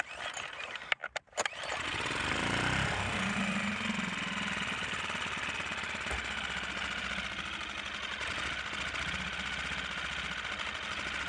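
Lehr propane four-stroke outboard being pull-started in neutral: a couple of seconds of separate pull strokes, then the engine catches, revs up briefly and settles into a steady idle. The idle screw has been turned almost to the end of its threads to keep the motor from stalling.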